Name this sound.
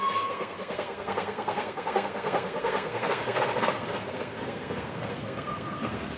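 steam locomotive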